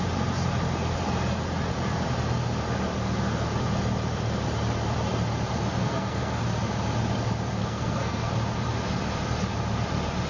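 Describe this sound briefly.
Cessna 172's single piston engine and propeller running steadily inside the cabin on final approach, with wind rush over the airframe.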